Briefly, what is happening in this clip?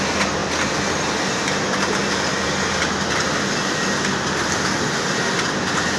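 Computerized flat knitting machines running: a steady mechanical din with a few steady hum tones and faint clicks scattered through it.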